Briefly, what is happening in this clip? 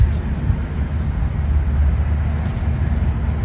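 Insects, crickets or the like, trilling steadily at one high pitch, over a low rumble.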